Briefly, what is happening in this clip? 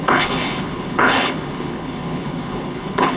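Kitchen knife slicing a cucumber on a wooden cutting board.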